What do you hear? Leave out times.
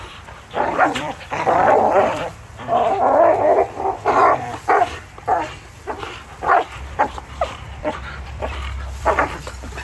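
Two Belgian Malinois barking in rough play while wrestling over a tug toy.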